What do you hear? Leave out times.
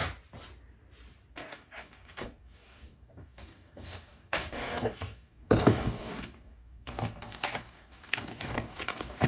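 Desk items being handled and sorted: irregular light clicks and knocks of small objects against a plastic basket and the desk, with paper and plastic packets rustling and crinkling.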